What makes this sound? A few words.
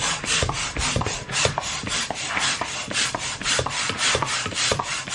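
balloon pump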